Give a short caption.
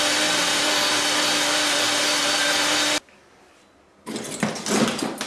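Workshop sounds.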